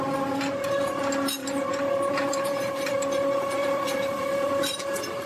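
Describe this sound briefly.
Metal clanks and knocks as the heavy steel door of a hose-vulcanizing autoclave is closed and its rim clamps and bolts are tightened by hand.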